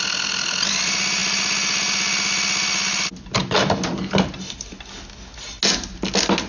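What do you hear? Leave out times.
A cordless drill spinning the shaft of a permanent-magnet washing machine motor, driving it as a generator.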